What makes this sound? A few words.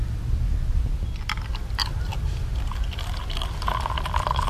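pouring water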